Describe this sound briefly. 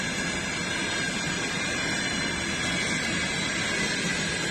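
Freight train of tank wagons rolling past on the rails: a steady rumble of wheels with a steady high ringing tone over it.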